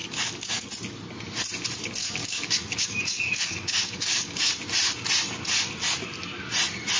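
Many quick squirts of water from a hand spray bottle onto a coarse whetstone, about two or three short hissing sprays a second, washing the grinding mud across the stone.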